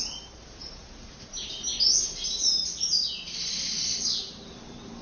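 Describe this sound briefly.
European goldfinch of the Iberian race parva singing in breeding condition: two twittering phrases of quick high notes.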